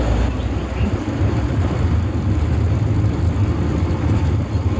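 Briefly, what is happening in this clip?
Steady low rumble of wind and road noise on a bicycle-mounted camera riding along a road, with motor traffic passing.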